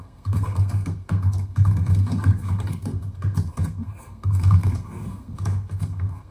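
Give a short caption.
Typing on the Raspberry Pi 400's built-in compact keyboard.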